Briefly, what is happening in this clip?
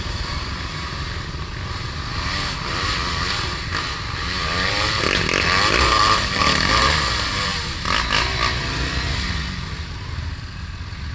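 Dirt bike engine running at low speed on a rough trail, the revs rising and falling.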